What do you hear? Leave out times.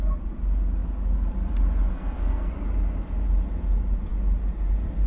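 Steady low rumble of heavy truck traffic heard from inside a car, as semi-trucks with trailers pull through an intersection.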